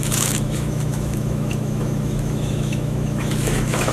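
A brief soft crinkle of plastic wrapping being pulled off a pair of glasses in the first half-second, then quiet room tone with a steady low hum.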